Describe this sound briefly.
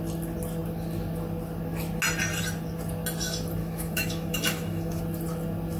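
Metal fork and knife tapping and scraping against a dinner plate, in scattered irregular clinks, over a steady low hum.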